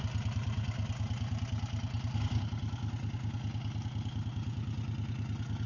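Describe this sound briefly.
1983 Moto Guzzi 850 Le Mans III's 844cc air-cooled 90-degree V-twin, first heard at a distance with its pitch changing as the bike is ridden along the street.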